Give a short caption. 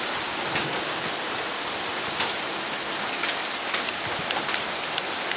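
Heavy rain mixed with hail pelting the ground and parked cars: a dense, steady hiss speckled with small ticks of impact.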